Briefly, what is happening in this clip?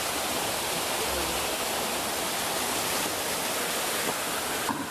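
Steady rushing of a small waterfall and stream cascading over rocks.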